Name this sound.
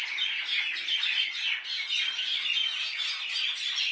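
birds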